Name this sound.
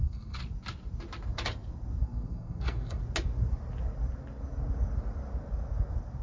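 clicks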